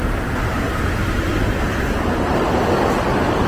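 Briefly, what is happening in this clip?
Car driving on city roads.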